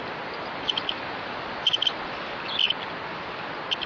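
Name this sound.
animal squeak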